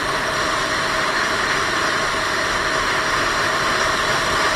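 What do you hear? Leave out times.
Steady rush of wind and road noise over the camera at speed, with the even drone of a Piaggio Beverly 500 scooter's single-cylinder engine at a constant cruise.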